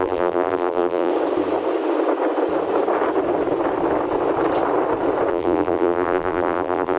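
Wind buffeting the microphone while riding on a motorbike: a steady, loud rushing noise.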